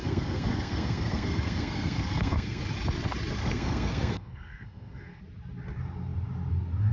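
Hero Xpulse 200 4V motorcycle riding at speed, with loud wind rush over the camera mic and the engine running underneath. It cuts off sharply about four seconds in to a quieter roadside sound with a low, uneven hum that grows louder near the end.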